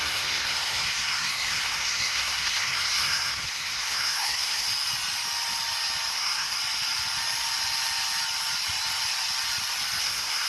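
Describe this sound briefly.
Angle grinder's cutting disc grinding through the steel of a hole-saw bit jammed in a hammer drill's chuck, so the bit can be removed.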